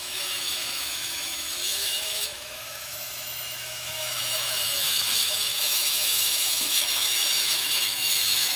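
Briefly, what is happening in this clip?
A power saw cutting.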